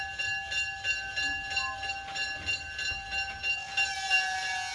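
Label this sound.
steam locomotive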